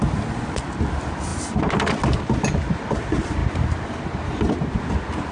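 Sharp clicks and knocks of a hand tool and metal fittings while the fuel filter under the car is being tightened. There are a few single clicks and a quick cluster of clicks about one and a half seconds in.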